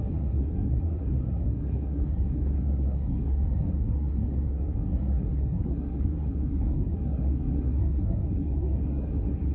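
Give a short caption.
Cabin noise inside an Airbus A320-214 climbing after takeoff: its CFM56 turbofans and the rushing air give a steady, loud low rumble with faint steady engine tones above it.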